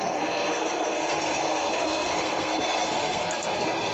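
Toy kitchen sink's small electric recirculating water pump running steadily, with water from its tap trickling into the plastic basin. A light click about three seconds in.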